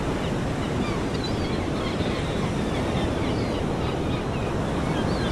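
Steady wash of ocean surf breaking on a sandy beach, with small birds chirping here and there.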